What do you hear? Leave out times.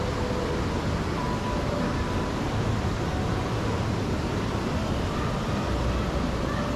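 Steady rush of water in an indoor pool, heard with the microphone just above the rippling surface.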